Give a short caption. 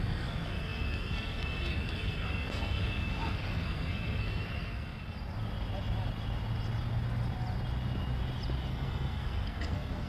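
Open-air cricket ground with a steady low rumble.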